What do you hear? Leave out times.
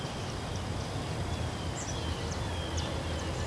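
Several birds singing: a quick, steady series of high chirps.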